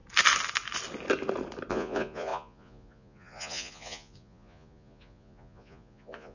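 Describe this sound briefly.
Small plastic containers of slime supplies being handled, in several crinkly, crunchy bursts.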